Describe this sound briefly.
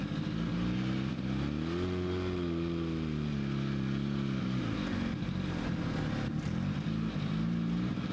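Off-road vehicle engine running hard under changing throttle. Its pitch climbs and falls again and again, with several sharp drops where the revs fall away before it pulls up again.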